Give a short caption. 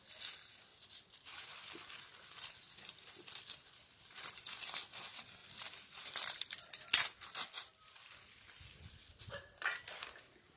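Dry leaves crackling and rustling as a bee smoker is being lit, the leaves fed into its firebox and catching alight.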